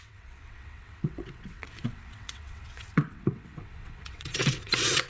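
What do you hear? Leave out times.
Cordless drill boring bridge pin holes through an acoustic guitar's wooden bridge.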